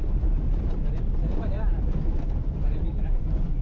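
Car driving slowly on a gravel dirt road, a steady low engine and tyre rumble heard from inside the cabin.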